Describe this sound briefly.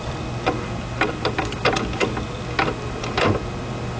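Irregular light clicks and taps from handling small metal parts and thin wire on a wooden block, about ten in all.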